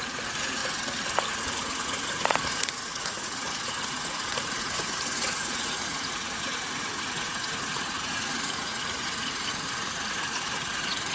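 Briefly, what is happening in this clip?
A few light clicks and knocks.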